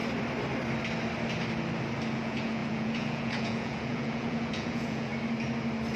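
Air-handling unit running in a plant room: a steady drone of a few low tones over an even rush of air, with a few faint irregular clicks.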